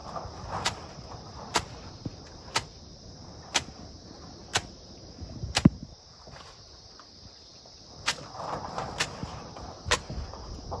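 A bundle of grass slapped against a mud wall about once a second, each stroke a sharp smack that spatters clay slurry onto the wall. The strokes stop for about two seconds midway, then start again at the same pace.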